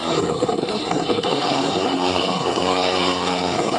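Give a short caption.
Gas-powered ice auger's engine running while boring through lake ice.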